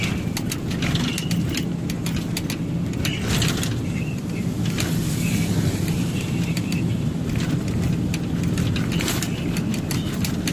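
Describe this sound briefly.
A truck's engine running and its tyres on the road, heard from inside the cab while driving: a steady drone.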